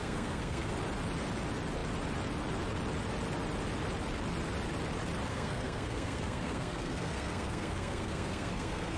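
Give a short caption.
Steady, loud wind rush over the microphone of a motorcycle cruising at about 95 km/h, with no engine note standing out.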